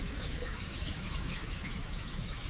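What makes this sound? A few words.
insect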